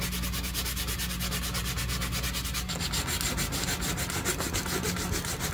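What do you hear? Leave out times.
Small strip of sandpaper rubbed by hand along the edge of a leather bag strap, making a dry, scratchy rasp. It is sanding off sticky, melted edge coat before the edge is refinished.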